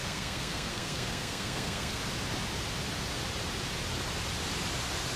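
Large waterfall plunging from a cliff into the sea close by: a steady, loud rush of falling water.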